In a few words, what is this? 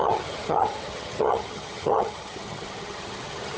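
dog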